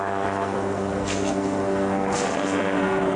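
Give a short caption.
Helicopter flying overhead, a steady drone of rotor and engine with a low hum that holds its pitch.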